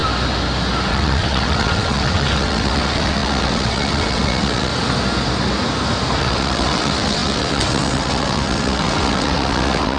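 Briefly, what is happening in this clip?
Steady outdoor city background noise: a low, even rumble with no single event standing out.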